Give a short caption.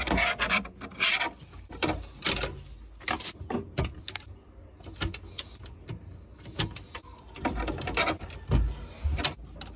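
Stiff electrical wire being handled and bent into a steel junction box: irregular scraping, rustling and clicks of the wires against the metal box, with a few louder scrapes.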